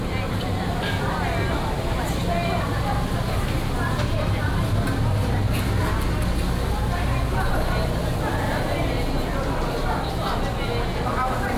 虎尾黃昏市場, Huwei Township - Sunset Market
Walking in the market, Sunset Market
Yunlin County, Taiwan, 3 March 2017, 16:33